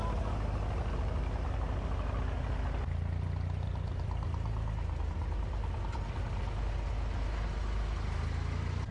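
Inboard diesel engine of a wooden abra water taxi running steadily under way, a low-pitched engine sound. The texture shifts about three seconds in.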